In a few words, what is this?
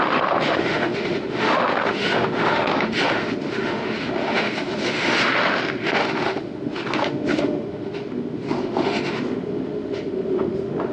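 soap lathering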